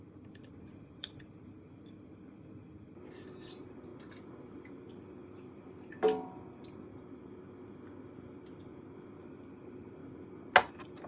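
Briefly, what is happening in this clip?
Dishes and cooking utensils being handled.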